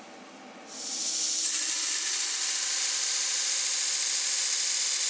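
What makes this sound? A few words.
belt grinder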